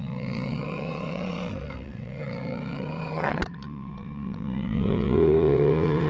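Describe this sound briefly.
Aprilia Tuono 660's parallel-twin engine pulling away and accelerating.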